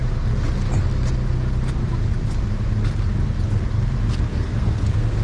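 Steady low rumble of city street traffic, with a few faint ticks scattered through it.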